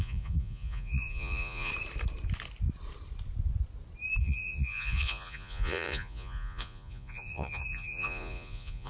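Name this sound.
bird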